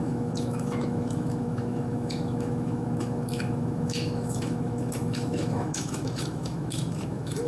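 Close mouth sounds of someone chewing roasted salmon with its crispy skin, the chewing broken by many short crackling clicks.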